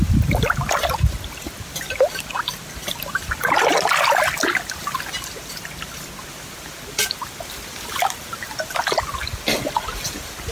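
Shallow stream water splashing and trickling as hands work under the surface, setting a crab trap, in a few bursts with some light clicks and knocks later on.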